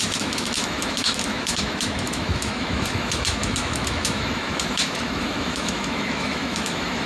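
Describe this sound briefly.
Charcoal barbecue fire crackling.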